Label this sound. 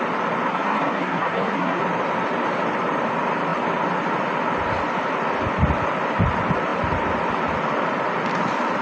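background noise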